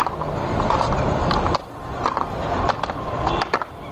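Chess pieces knocked and set down on the board, a handful of sharp, irregular clicks over a steady room murmur.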